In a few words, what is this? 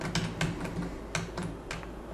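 computer keyboard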